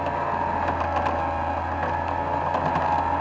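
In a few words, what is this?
motor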